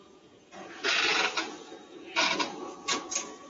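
Rustling and handling noises close to the microphone as a person settles in front of the computer: a burst of rustling about half a second in, a shorter one a little later, and two brief knocks near the end.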